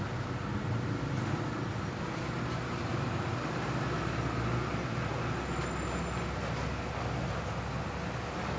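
A steady low rumbling hum, with no clear single events standing out.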